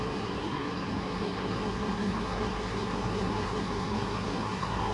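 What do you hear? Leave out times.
Malaxa diesel railcar's engine running steadily as the railcar approaches and draws alongside, growing louder throughout.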